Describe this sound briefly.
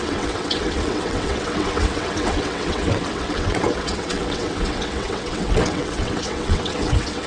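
Spring rolls deep-frying in hot oil in a wok.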